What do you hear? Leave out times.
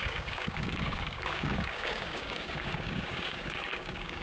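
Wind buffeting the microphone of an action camera on a moving bicycle, with rolling tyre noise.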